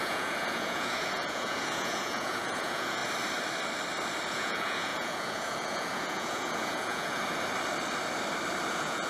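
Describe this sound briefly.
MAPP gas torch burning steadily with a faint high whistle as it heats a heavy battery-cable lug for soldering.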